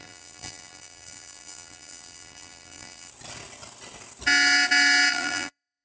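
Two loud, steady horn-like blasts of several tones sounding together, the second straight after the first, about four seconds in, then the sound cuts off abruptly into dead silence.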